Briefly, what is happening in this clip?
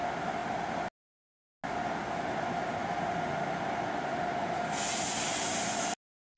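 MARC HHP-8 electric locomotive giving off a steady high-pitched whine as it moves slowly past.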